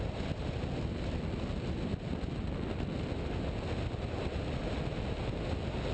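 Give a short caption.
Steady wind rush over the microphone of a camera mounted on a hang glider's wing in flight, a constant low rumbling roar of airflow.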